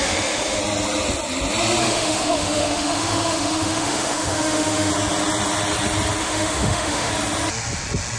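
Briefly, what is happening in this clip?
Large multirotor drone's propellers humming steadily in flight, a stack of even tones.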